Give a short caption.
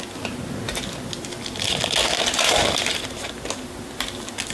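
Foil trading-card pack wrappers being torn open and crinkled by hand.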